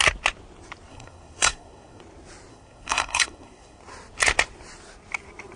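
Glock 19 pistol being reassembled by hand, its slide going back onto the frame: a series of about eight sharp metallic clicks and clacks, several in quick pairs, the loudest one nearly one and a half seconds in.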